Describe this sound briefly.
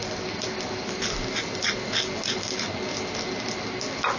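Vegetables sizzling on a hot teppanyaki steel griddle, a steady hiss with scattered crackles and pops.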